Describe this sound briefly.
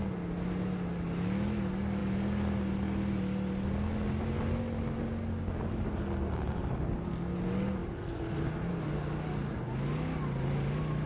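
Midwest Modified dirt-track race car's V8 engine heard from inside the cockpit while racing. Its pitch climbs and holds on the straights.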